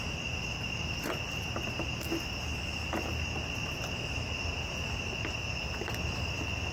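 A few short plastic clicks and knocks as wiring connectors are worked off the back of a BMW E46 xenon headlight, the sharpest near the end. Under them runs the steady high trill of crickets.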